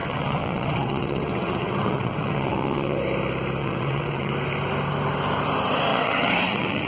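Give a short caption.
Classic Volkswagen split-screen Type 2 vans passing one after another, their air-cooled flat-four engines running with a pitch that shifts as each goes by, along with tyre noise and the odd modern car or van.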